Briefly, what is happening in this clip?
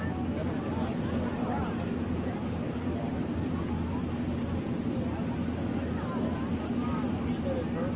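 Dirt-track hobby stock race car engines running at low speed, a steady low drone with no revving, with faint voices of nearby spectators over it.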